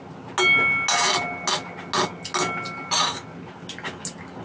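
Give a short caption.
A metal spoon scraping and clinking against a shallow black pan in several short bursts, the pan ringing briefly with each cluster of strokes. Scattered single clicks fall between the bursts.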